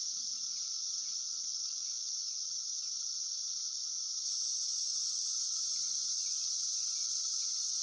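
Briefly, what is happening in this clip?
Brood X periodical cicadas singing: a loud, steady, unbroken high-pitched drone with a fainter lower tone beneath it.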